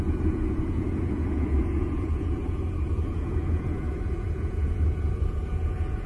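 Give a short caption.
Steady low rumbling noise for sleep, a deep even drone with a softer hiss above it and faint steady tones higher up, unchanging throughout.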